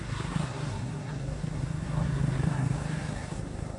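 A motor vehicle's engine going past: a steady low hum that swells, is loudest about two and a half seconds in, and fades after about three seconds.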